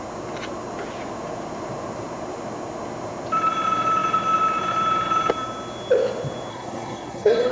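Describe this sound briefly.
Indistinct voices and room noise.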